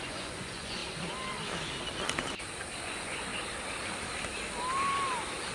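Natural outdoor ambience: a steady high insect drone, with two faint short whistled bird calls that rise and fall, and a few faint clicks about two seconds in.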